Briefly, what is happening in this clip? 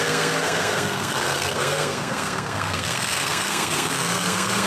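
Several demolition-derby pickup trucks' engines revving hard and falling back again and again, driven flat out, with repeated bangs of the trucks ramming each other.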